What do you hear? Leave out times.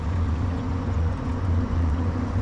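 Water poured from a kettle into a metal bowl of grain while a hand swishes and stirs the grain to wash it, with a few sharp knocks. A steady low rumble runs underneath and is the loudest sound.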